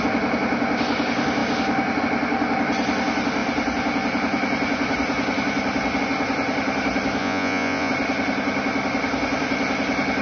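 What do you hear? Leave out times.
Air compressor running steadily, with the hiss of a gravity-feed spray gun spraying red paint onto a motorcycle fuel tank.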